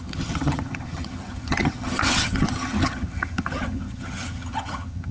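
Cable car cabin in motion: a steady low rumble with scattered clicks and creaks, and a sharper knock about two and a half seconds in.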